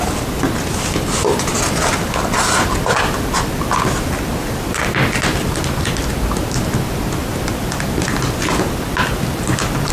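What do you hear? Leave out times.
Metallised paper being folded and creased by hand: scattered, irregular crinkles and sharp clicks, a handful much louder than the rest.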